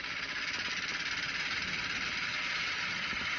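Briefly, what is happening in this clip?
KTM 690 Enduro R's single-cylinder engine running steadily as the bike rides along a dirt track, mixed with a constant rush of wind noise on the microphone.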